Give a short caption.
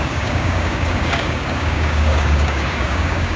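Steady rain falling, a continuous even hiss with scattered sharper drip ticks.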